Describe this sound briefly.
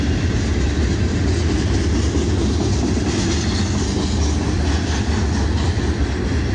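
Union Pacific freight train rolling past close by.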